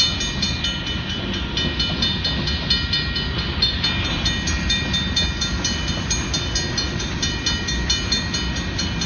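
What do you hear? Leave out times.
Freight train of covered hopper cars rolling through a grade crossing: a steady low rumble of steel wheels on the rails. Over it a US&S mechanical crossing bell rings rapidly and steadily.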